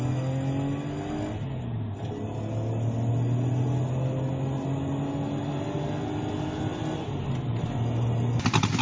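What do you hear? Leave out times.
Toyota V12 engine in a Porsche 928, heard from inside the cabin, running under way with its pitch rising and dipping as it pulls.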